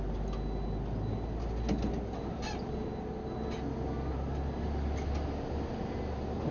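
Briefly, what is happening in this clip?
Inside a SOR C 9.5 diesel bus on the move: the engine and driveline run under load, their pitch rising and falling several times with the changing speed.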